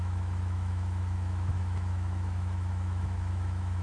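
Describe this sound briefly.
A steady low hum with a few faint clicks scattered through it.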